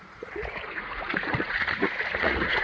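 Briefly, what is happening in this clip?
Water splashing and churning as a hooked coho salmon thrashes in the shallows while being landed, over running water.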